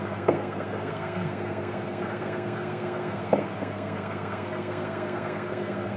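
Engine idling with a steady hum, broken by two short sharp knocks, about half a second in and again about three and a half seconds in.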